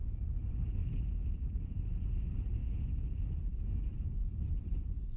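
Wind buffeting the microphone on an open fishing boat at sea, a steady uneven low rumble.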